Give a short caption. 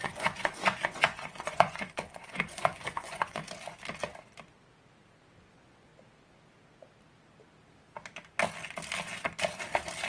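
Crunchy slime full of foam beads being stirred and kneaded by hand, the beads giving off a fast, dense crackling and popping.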